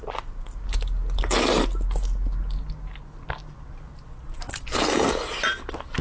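Close-miked eating sounds of a person biting into and chewing a whole octopus head: wet squishing and small crunching clicks, with two louder wet bursts about one and a half seconds in and again about four and a half seconds in.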